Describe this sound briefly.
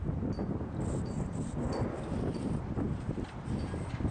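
Wind buffeting the camera microphone: an uneven, gusting low rumble.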